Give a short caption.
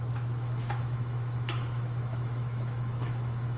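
Scattered metal clinks and knocks as a manual lever tubing bender and a 1¾-inch steel tube are handled and worked, over a steady low hum.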